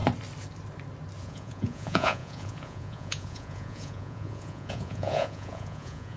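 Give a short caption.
A spoon being stirred through cooked biryani rice in a large metal pot, with a few short knocks and scrapes against the pot's side and bottom, over a low steady hum.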